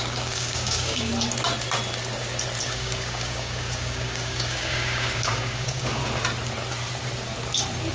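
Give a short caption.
Breaded pasta squares deep-frying in hot oil, with a steady sizzle and crackle.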